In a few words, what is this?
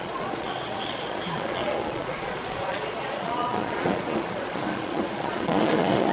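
diving splash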